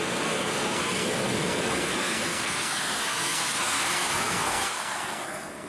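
Jet engine of a jet-powered golf cart running loud with a steady rushing blast as the cart passes close by. It is loudest about four seconds in, then falls away quickly.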